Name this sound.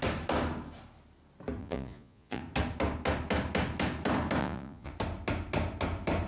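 hammer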